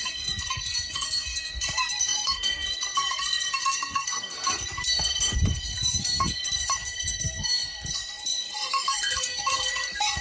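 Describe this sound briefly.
Many bells on grazing alpine livestock ringing and clanking continually, with low rumbles coming and going underneath.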